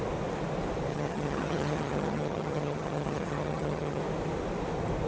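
Steady rush of fast-flowing river water churning below a dam.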